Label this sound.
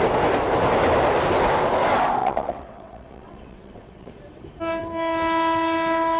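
train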